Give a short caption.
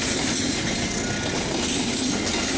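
Passenger train passing at speed.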